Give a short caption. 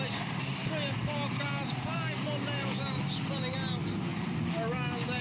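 Several banger-racing cars racing together, their engines revving hard and unevenly, with frequent bangs of cars hitting each other, and voices in the background.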